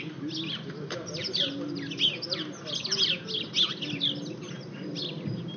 København, Denmark - Sparrows
A bunch of sparrows, discussing into a grove. Lot of bikes passing, and some pedestrians. As there's no road, the ground is gravels.
15 April, 16:00